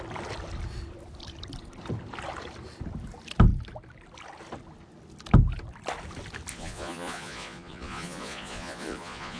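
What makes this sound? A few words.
wind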